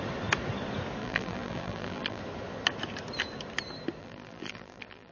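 Rumble of a passing freight train fading away, with scattered sharp clicks and ticks, before the sound dies out at the end.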